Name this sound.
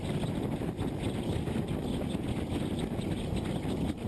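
car engine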